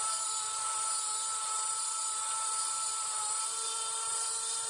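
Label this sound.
instrument motor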